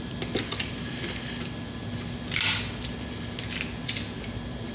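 Small clicks and taps from a trigger-style marinade injector gun being worked into raw chicken, with one sharper click about two and a half seconds in, over a faint steady hum.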